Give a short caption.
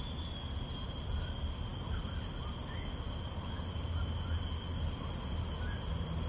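Steady insect chorus: continuous high-pitched trilling at several pitches at once, over a low rumble.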